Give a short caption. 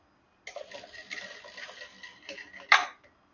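Industrial lockstitch sewing machine stitching a seam through layered fabric and lining in two short runs.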